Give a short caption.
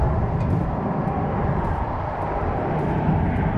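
Steady roar of wind and road traffic.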